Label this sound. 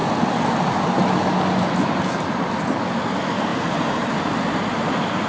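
traffic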